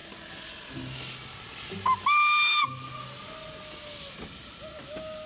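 Steam locomotive hissing steam, with a short pip and then a loud whistle blast of about half a second, about one and a half seconds in.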